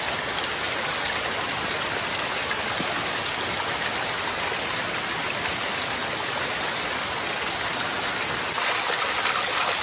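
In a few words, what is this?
river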